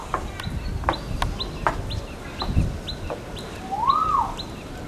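Birds calling: a short high chirp repeated about three to four times a second, with a longer whistle that rises and falls twice, once at the start and again about three and a half seconds in.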